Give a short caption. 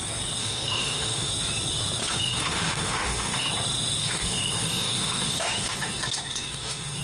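Crickets trilling steadily at night under a low hum.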